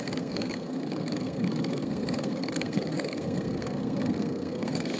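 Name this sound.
road noise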